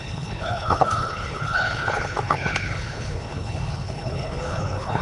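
A drawn-out pitched animal call starting about half a second in and lasting roughly two seconds, its pitch rising slowly, over a steady high whine in the background.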